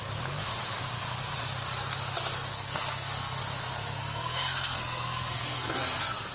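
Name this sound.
motorcycle engine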